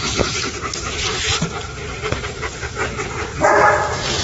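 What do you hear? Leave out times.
Dog panting.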